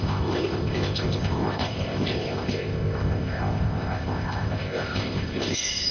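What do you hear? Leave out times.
Freight cars of a manifest train rolling past: a steady rumble and clatter of steel wheels on rail.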